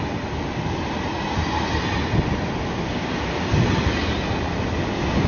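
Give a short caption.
TGV high-speed train rolling slowly along a station platform, its wheels clicking over the rail joints as the bogies pass, over a steady hum from the running gear and traction equipment.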